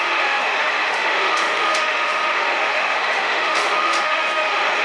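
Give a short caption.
Metal shaper running and cutting: steady machine noise with a steady whining tone and gear hum, scattered with irregular sharp clicks.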